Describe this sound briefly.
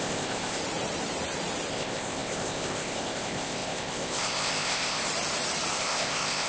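Water cascading steadily over rocks in a small waterfall and stream, a continuous rushing.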